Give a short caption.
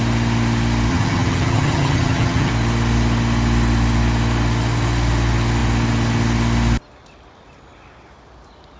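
DOFF steam-cleaning lance spraying superheated water onto sandstone.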